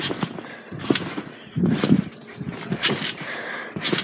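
Irregular soft thuds and rustles of feet bouncing on a trampoline mat, with a faint voice in the background.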